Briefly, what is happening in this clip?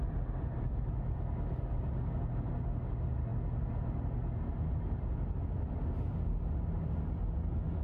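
Steady car cabin noise while driving: low rumble of tyres on the road with engine hum, heard from inside the car.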